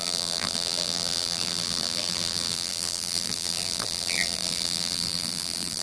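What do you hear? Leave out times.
Steady high-pitched drone of an insect chorus.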